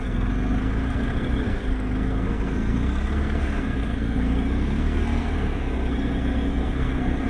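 BMW R1250 GS boxer-twin motorcycle engine running steadily, its pitch shifting slightly up and down.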